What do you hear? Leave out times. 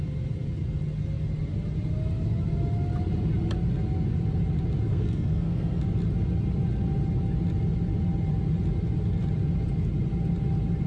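Airliner turbofan engines spooling up to takeoff thrust during the takeoff roll, heard from inside the cabin.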